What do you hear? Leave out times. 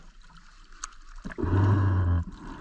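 Scuba diver breathing through a regulator underwater.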